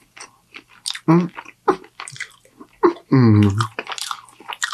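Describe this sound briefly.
Close-miked chewing of a Burger King Triple Whopper, with a constant run of wet mouth clicks, smacks and soft crunches.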